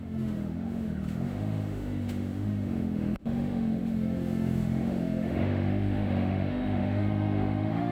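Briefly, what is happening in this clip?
Enduro dirt bike engine riding up a trail toward the microphone, the throttle rising and falling, getting louder as the bike nears.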